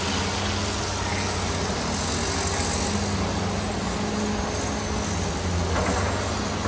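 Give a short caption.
Diesel engine of a Cat hydraulic excavator running steadily under load, with a few sharp knocks of broken concrete as its MDE Scorpion S1600 grab digs into and handles the rubble.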